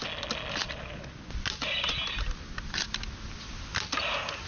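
Toy foam-dart pistol firing at plastic targets: five sharp snaps roughly a second apart.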